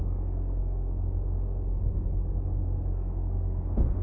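Porsche Macan's twin-turbo V6 idling with a steady low rumble. About four seconds in, the car's door shuts with a thump.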